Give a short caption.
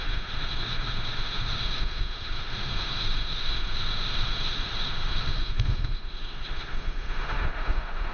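Mountain cart's wheels rolling downhill over a gravel and paved track.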